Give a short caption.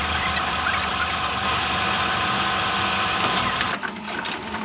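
Videocassette recorder rewinding a VHS tape.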